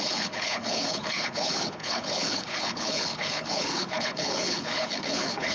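Round chainsaw file rasping across a chisel-tooth saw chain's cutter in quick, repeated push strokes, sharpening the tooth's cutting edge.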